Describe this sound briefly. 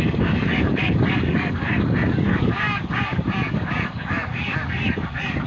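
A flock of domestic ducks quacking, with many short calls overlapping.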